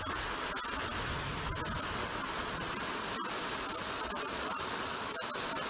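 Vacuum cleaner running steadily, sucking air through its hose: a constant rushing hiss with a high, steady whine on top.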